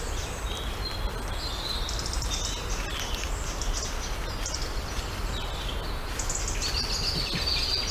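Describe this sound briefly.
Songbirds chirping and singing over a steady low rumble.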